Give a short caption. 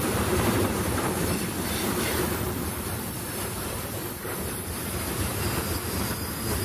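Freight train of tank cars rolling steadily past a grade crossing: a continuous rumble of steel wheels on rail, with the clickety-clack of wheels over rail joints and a thin high wheel squeal at times.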